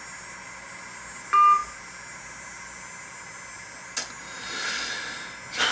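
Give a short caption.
Smartphone call on speakerphone.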